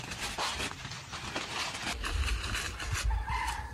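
Footsteps crunching through dry leaves and brush, several short steps. Near the end a rooster begins to crow.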